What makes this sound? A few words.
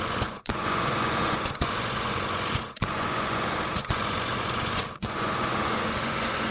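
lathe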